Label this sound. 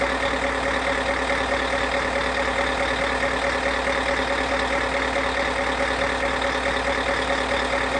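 diesel engine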